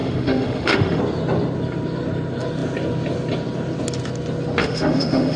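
Steady low engine drone, with scattered knocks and clicks over it; the sharpest knock comes about half a second in.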